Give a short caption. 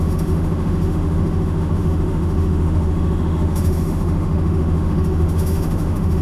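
Bristol LH bus's Leyland diesel engine running steadily under way, heard from inside the saloon, with frequent short rattles from the bodywork.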